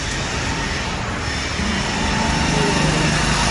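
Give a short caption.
Automatic (non-hydraulic) surface grinder running: a steady low motor hum and mechanical rumble.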